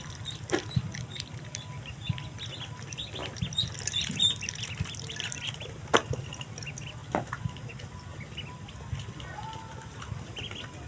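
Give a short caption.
A brood of ducklings peeping, many short high calls overlapping, with a few sharp clicks among them.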